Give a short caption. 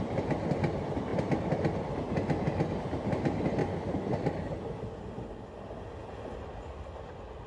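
An Indian Railways express of ICF coaches hauled by a WAP4 electric locomotive passing at speed.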